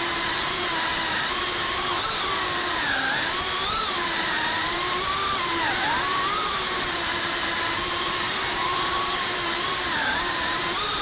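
FPV quadcopter's motors and propellers whining loudly and steadily, the pitch dipping and rising with throttle changes several times.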